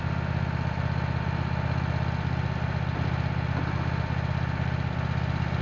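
Wood-Mizer LX150 sawmill's engine idling steadily.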